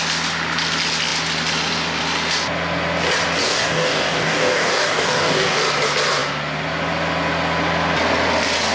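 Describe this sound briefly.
TYM T474 tractor's diesel engine running steadily under load while the front-mounted Hardee Brush Tiger hydraulic rotary cutter chops brush and limbs, with repeated bursts of crackle and splintering wood on top of the steady engine drone.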